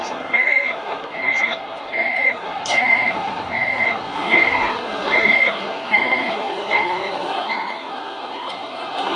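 Reversing beeper of a radio-controlled scale truck's sound module: a single high beep repeating about every three-quarters of a second, growing fainter near the end, over steady background noise with an occasional sharp click.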